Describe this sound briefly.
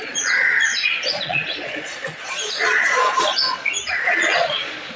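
Small birds chirping over and over, over the short squirts of milk from a cow's teats, milked by hand into a steel bucket.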